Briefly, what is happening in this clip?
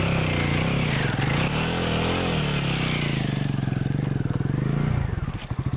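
Royal Enfield Himalayan 450's single-cylinder engine idling.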